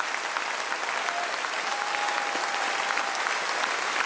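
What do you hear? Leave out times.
Theatre audience applauding steadily.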